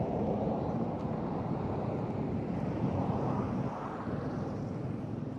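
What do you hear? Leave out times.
A vehicle passing by.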